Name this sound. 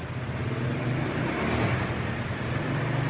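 vehicle engine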